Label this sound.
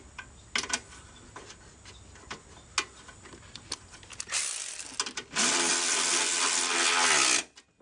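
electric ratchet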